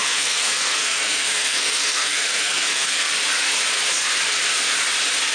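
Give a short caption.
Shower running: a steady, even hiss of water spray.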